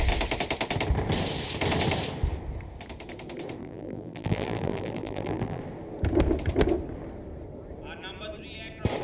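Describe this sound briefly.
Weapons detonating on a bombing range in rapid strings of sharp blasts with a deep rumble.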